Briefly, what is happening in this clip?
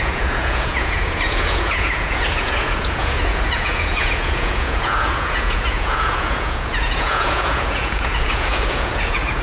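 A cat eating wet food: a run of short, irregular chewing and smacking sounds over a low steady rumble.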